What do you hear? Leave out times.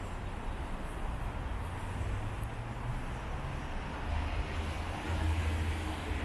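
Steady city road traffic: a continuous low rumble of passing cars, with a few louder vehicles swelling past now and then.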